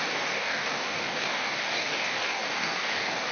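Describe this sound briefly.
Two swollen, muddy mountain streams rushing together at their confluence: a steady, loud wash of fast, turbulent water in flood.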